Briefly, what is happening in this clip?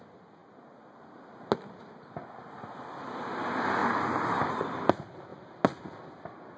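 Aerial firework shells bursting: sharp bangs going off one after another at irregular intervals, with two longer swells of noise between them.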